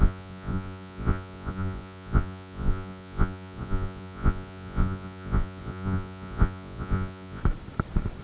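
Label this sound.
footsteps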